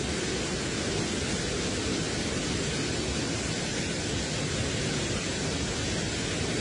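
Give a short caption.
Large waterfall rushing steadily: a dense, even noise of falling water and spray.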